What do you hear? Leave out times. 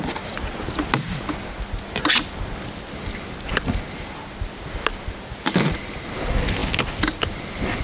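A plastic fly swatter being swung: three swishes through the air, with four sharp smacks scattered between them.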